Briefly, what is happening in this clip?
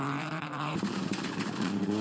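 Rally cars driven hard on a gravel stage, one after another. Their engines rise and fall in pitch with each gear change and lift, and the sound switches abruptly from one car to the next.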